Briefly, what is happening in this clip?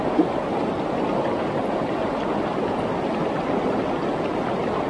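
River water rushing steadily over a stony riverbed.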